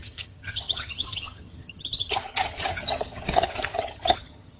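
European goldfinches calling in short, high twittering chirps, then fluttering and scrabbling about two seconds in as several caught birds beat their wings inside a small wooden box with wire bars.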